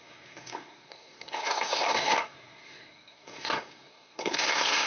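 Unboxing handling noise: a foam packing insert and a cardboard box rustle and knock, then a plastic bag of cables crinkles continuously from about four seconds in.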